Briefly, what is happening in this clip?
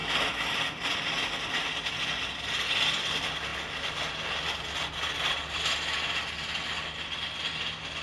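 Jet engines of a Delta Boeing 777 rolling along the runway.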